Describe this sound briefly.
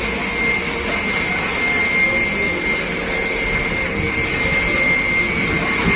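Wind and a low rumble from a nearby tornado.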